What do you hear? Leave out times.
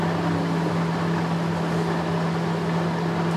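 Fisher & Paykel AquaSmart top-loading washing machine in its final spin.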